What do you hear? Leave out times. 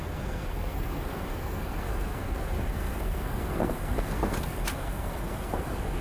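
1956 Cadillac's V8 engine and road noise heard from inside the cabin as the car is driven.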